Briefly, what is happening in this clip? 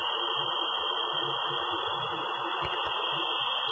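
Voyager 1 Plasma Wave Subsystem recording of Saturn's magnetosphere played as sound: a steady radio-like hiss with a high whistling tone running over it. Scattered faint low thumps sit underneath, which the uploader puts down to the spacecraft's motor and thruster activity.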